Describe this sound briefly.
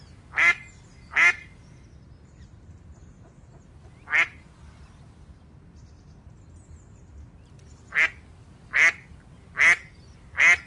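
Muscovy ducks calling.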